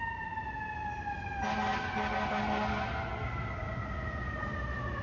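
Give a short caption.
Fire truck's mechanical siren winding down in one long falling wail.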